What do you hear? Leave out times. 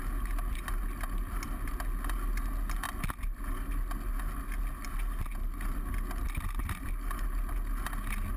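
Loud, steady wind rumble on the microphone of a camera on a moving bicycle.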